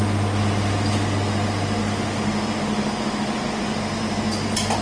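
Steady low-pitched hum of a cooling unit, with a faint click or two near the end.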